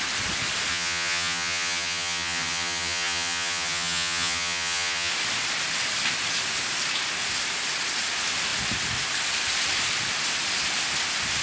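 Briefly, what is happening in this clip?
Heavy rain pouring down in a storm: a steady, dense hiss, with brief low rumbles now and then.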